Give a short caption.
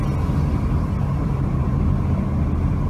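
A car driving slowly in town, heard from the car itself: a steady low rumble of engine and tyres on the road.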